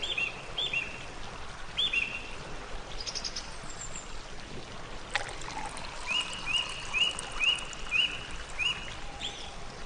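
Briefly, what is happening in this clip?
Small birds chirping in short repeated series over a steady rush of flowing water.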